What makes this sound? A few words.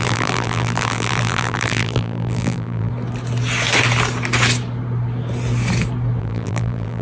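book pages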